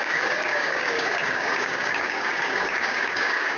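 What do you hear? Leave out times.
Audience applauding: dense, steady clapping from a large crowd in response to a joke's punchline.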